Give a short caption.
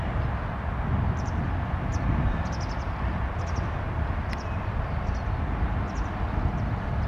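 Steady outdoor background rumble and hiss, with a few faint high chirps and scattered light ticks.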